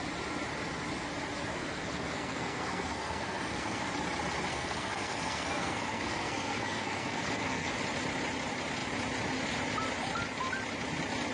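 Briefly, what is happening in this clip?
Fire engine's motor idling, a steady, unbroken drone that holds the same level throughout.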